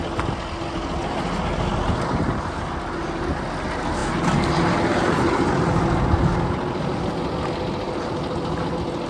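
Cummins diesel engine of a Ford F-750 bucket truck running steadily, a continuous even hum with a noisy, wind-like hiss over it.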